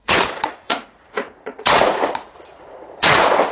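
Three suppressed 12-gauge shotgun shots from a Remington Versamax semi-automatic with a Salvo 12 suppressor, about a second and a half apart, each followed by a few quieter clacks. The shots are loud despite the suppressor: "a lot louder" out of this gun.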